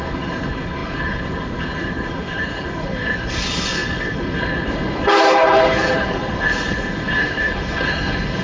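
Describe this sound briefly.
Union Pacific diesel freight locomotive horn sounding three blasts for the crossing.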